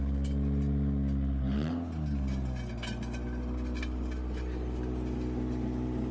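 Toyota Corolla AE86 engine idling steadily, with one quick throttle blip about one and a half seconds in that rises and falls back to idle.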